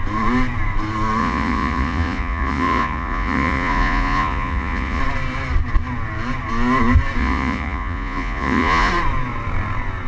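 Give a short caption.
Dirt bike engine heard from on the bike, revving up and down over and over as the throttle is worked and gears change.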